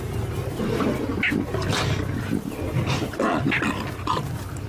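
Lionesses snarling and growling in a run of short, sharp, irregular outbursts as they attack a lion cub.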